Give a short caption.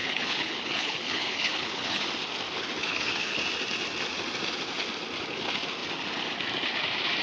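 Water gushing steadily from a solar-powered irrigation pump's discharge pipe and splashing into a channel.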